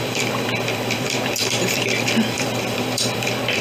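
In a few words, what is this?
handling noise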